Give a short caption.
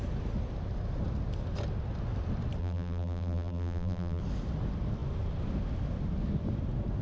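Wind buffeting a GoPro microphone on a moving bike ride, a steady low rumble, with scattered small clicks and rattles.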